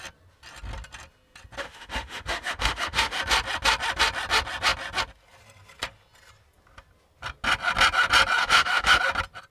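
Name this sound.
hand saw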